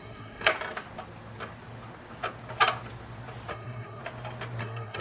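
A small hand screwdriver working screws out of a label printer's sheet-metal chassis: a string of irregular sharp metallic clicks and ticks over a steady low hum.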